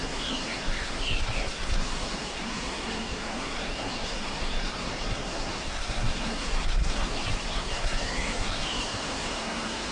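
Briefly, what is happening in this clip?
Steady outdoor wind noise with rustling, buffeting the microphone.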